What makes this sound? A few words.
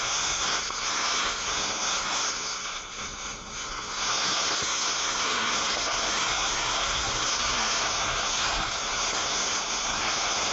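dry leaves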